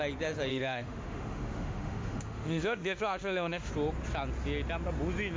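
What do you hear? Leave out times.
A man speaking, with street traffic noise underneath.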